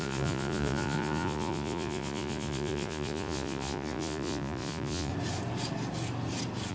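Alto 800 rear drum brake shoes being rubbed down by hand with quick back-and-forth strokes, a rhythmic scraping at about five strokes a second: cleaning and scuffing the shoe linings during brake shoe servicing.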